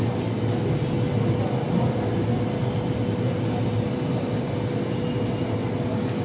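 Steady rushing background noise with a faint constant hum, without distinct splashes or clatter.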